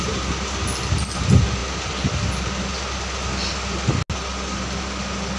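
Steady mechanical hum with a low drone, like a room fan or cooler running. The sound cuts out for an instant about four seconds in.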